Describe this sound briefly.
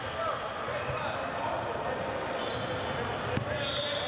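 A basketball being dribbled and bounced on a hardwood gym floor during a full-court scrimmage, with players' indistinct shouts and chatter echoing around a large hall.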